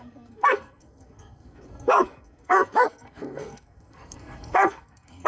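A dog barking in short, sharp barks at play, about seven of them in irregular groups, each dropping in pitch.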